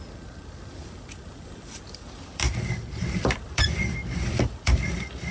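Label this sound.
brayer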